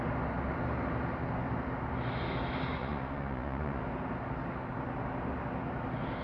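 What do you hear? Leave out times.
Steady background hum.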